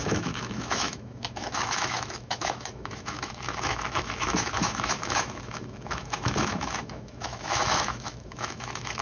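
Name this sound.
food crunching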